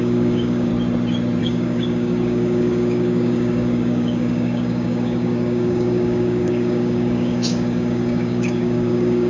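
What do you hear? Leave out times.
Microwave oven running with a steady electrical hum.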